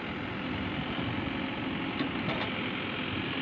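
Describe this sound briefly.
An engine running steadily.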